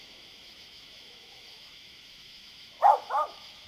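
A dog barks twice in quick succession about three seconds in, over a steady high hiss.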